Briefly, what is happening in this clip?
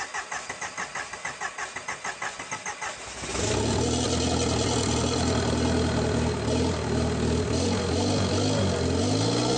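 VW ALH 1.9 TDI four-cylinder turbo diesel cranked over by the starter for a long stretch.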